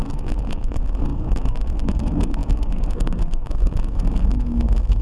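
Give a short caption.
Road and wind noise of a car driving at highway speed, picked up by a dashboard camera's microphone: a loud, steady low rumble with constant crackling.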